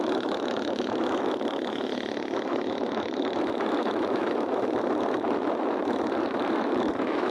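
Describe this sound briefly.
A motorcycle riding steadily at speed: wind rushing over the microphone mixed with engine and road noise.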